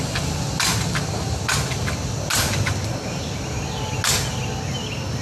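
Four sharp snaps from a pump BB gun being shot and worked, the last two with a short ring after them, over a steady faint background hum.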